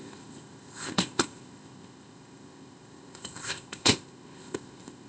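Blue Bird Lenormand cards being handled in the hand: short, sharp snaps and brief slides of card stock in a few small clusters as cards are moved through the deck.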